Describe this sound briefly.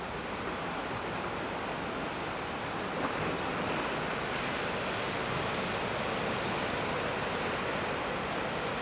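Steady rushing of wind on the microphone mixed with the wash of water, with no distinct engine tone or horn standing out.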